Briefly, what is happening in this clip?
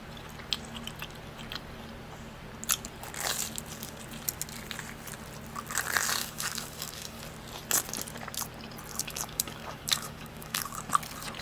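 A person chewing and biting fried food, hot wings and a Korean corn dog, with irregular crisp crunches.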